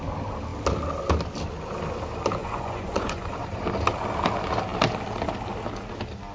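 Small OO-gauge model diesel shunter on a Hornby 0-4-0 chassis running with its wagons: a faint motor whir, with scattered sharp clicks from the wheels on the track. The sound builds about half a second in and dies down near the end.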